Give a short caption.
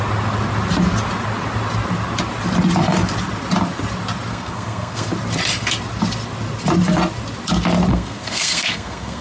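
Scattered light knocks and clicks of a plastic plant-mounting grid being handled and turned by gloved hands, with some rustling, over a steady low hum.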